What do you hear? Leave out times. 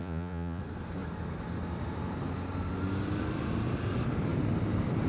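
Motorcycle on the move, heard from a helmet camera: a loud rush of wind buffeting over the microphone with the engine running underneath.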